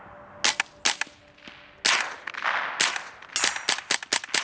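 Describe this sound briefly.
Rifle gunfire.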